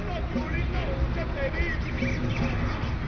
Taipei - Anti-Nuclear Power
anti–nuclear power, in front of the Plaza, Broadcast sound and traffic noise, Sony PCM D50 + Soundman OKM II